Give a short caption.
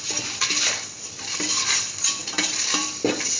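Spatula stirring and scraping sliced onions and spices around a stainless steel pan, with sharp clinks against the metal now and then.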